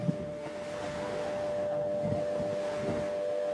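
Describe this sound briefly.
Aeolian wind harp strings set sounding by the wind off the bay.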